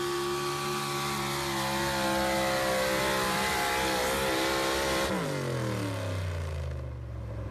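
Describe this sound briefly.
Pulling pickup truck's engine at full throttle dragging a weight-transfer sled.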